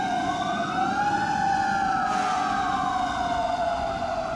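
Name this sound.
siren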